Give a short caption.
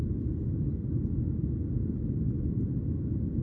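Steady low rumble of a Boeing 737-800's CFM56-7B engines and airflow, heard inside the passenger cabin from a window seat.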